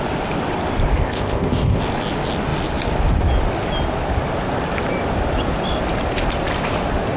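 Steady rush of a fast-flowing river current, with low wind buffets on the microphone a few times and some faint clicks.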